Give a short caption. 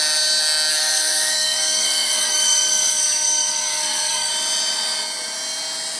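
Radio-controlled model helicopter spooling up.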